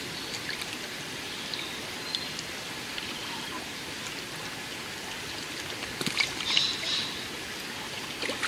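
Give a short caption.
Shallow river running over stones, a steady faint rush of water.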